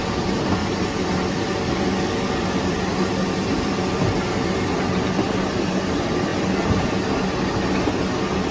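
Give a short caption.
Semi-automatic corrugated-carton folder-gluer running steadily, its motors, rollers and conveyor belts making an even mechanical din with a faint steady hum as cardboard sheets are fed through.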